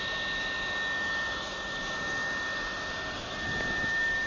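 Hot air rework gun of a Bacoeng 862D+ soldering station blowing, a steady rush of air with a thin high whine from its blower fan, while it cools toward its low temperature setting. The whine drops slightly and stops near the end.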